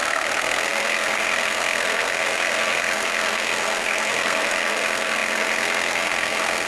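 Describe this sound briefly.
Beta Marine inboard diesel engine in a narrowboat's engine bay running steadily at low speed, heard close up. Its note shifts to a new pitch a few times.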